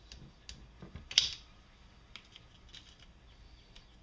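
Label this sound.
hand tool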